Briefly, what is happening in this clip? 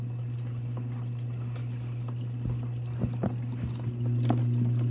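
Steady low hum with a few faint clicks now and then.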